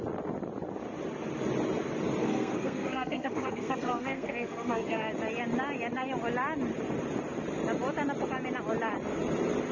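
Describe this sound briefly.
Steady road and engine noise of a moving vehicle, with wind buffeting the microphone.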